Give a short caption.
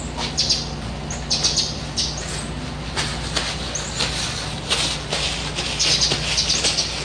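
Birds chirping, with scattered light clicks and knocks and the rustle of a paper towel being handled, over a faint steady hum.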